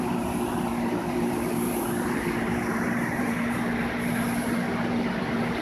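Inside a LYNX light rail car running along the track: a steady hum with two held low tones over even rolling noise.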